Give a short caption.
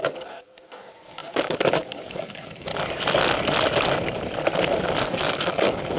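Specialized Stumpjumper mountain bike riding down a dirt trail: its knobby tyres rolling over dirt and gravel and the bike rattling over the bumps, heard close up from a camera mounted on the bike.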